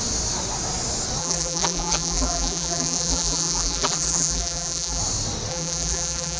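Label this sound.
cicada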